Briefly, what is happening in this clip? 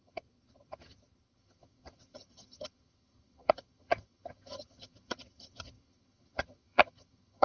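Knife crunching through the crisp toasted crust of bread and tapping on the cutting board: irregular sharp crackles and clicks.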